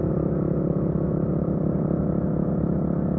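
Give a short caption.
Dirt bike engine running at a steady speed while riding.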